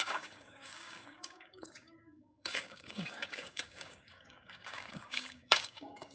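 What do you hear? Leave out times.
Metal cookware clanking.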